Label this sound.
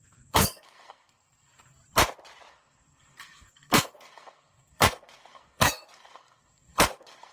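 pistol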